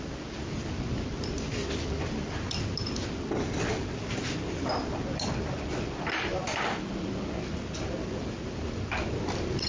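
Light metallic clicks and clinks from a manual metal lathe's carriage and tooling being handled while the spindle is stopped, about seven short ticks spread unevenly over a faint low background hum.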